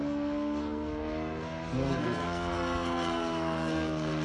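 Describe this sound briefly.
A Saito 125a single-cylinder four-stroke glow engine swinging a 16x6 APC propeller on an RC Christen Eagle II biplane in flight.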